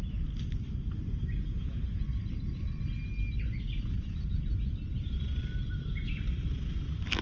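Low steady rumble with birds chirping and whistling faintly in the background, and one sharp click near the end.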